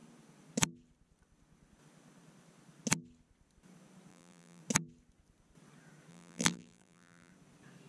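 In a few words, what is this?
pellet impact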